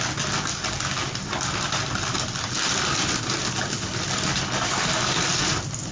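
Food sizzling steadily as it fries in a pan, swelling briefly about two and a half seconds in.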